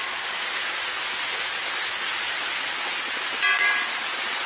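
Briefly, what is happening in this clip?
Metal slotted skimmer clinking and scraping against a pan of frying potatoes and beef: scattered sharp clinks.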